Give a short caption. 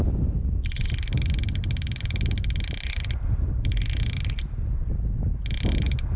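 Overhead fishing reel's clicker ratchet buzzing as a fish pulls line off the spool: a shark taking the bait and running.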